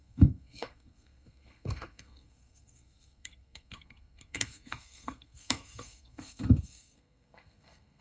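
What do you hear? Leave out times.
Handling noise from a PVC pipe and its bolted fittings being turned over in the hands: irregular knocks and clicks, several of them dull thumps, with a quick run of lighter clicks later on.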